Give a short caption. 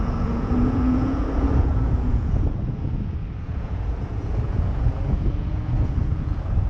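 Motorcycle riding through city traffic.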